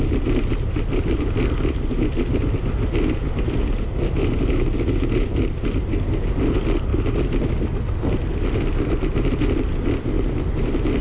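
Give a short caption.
Steady wind rush and low rumble on the microphone of a camera riding along on a moving bicycle, with constant small clicks and rattles from the ride.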